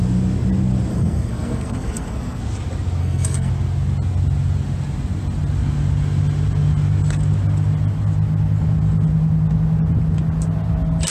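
An engine idling with a steady low hum throughout, with a few faint metallic clicks of tools. Near the end a cordless power tool spins up briefly with a high whine as it backs out a transmission pan bolt.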